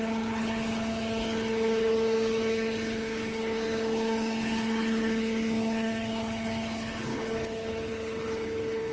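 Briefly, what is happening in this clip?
Hydraulic cardboard baler running.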